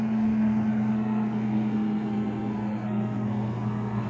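Narrow-gauge diesel locomotive running as it pulls its train slowly past, a loud, steady engine drone.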